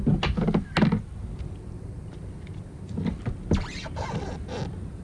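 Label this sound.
kayak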